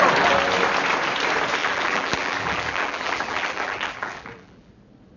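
Studio audience applauding, dying away about four and a half seconds in.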